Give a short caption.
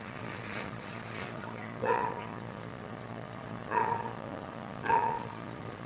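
A dog barking.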